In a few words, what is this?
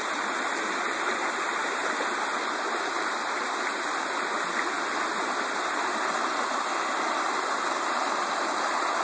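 stream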